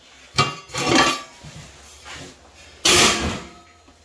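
Sheet-metal cased TV/FM modulator units knocking against each other as one is handled on the stack: a couple of light knocks about half a second and a second in, then a loud metal clank about three seconds in that rings briefly.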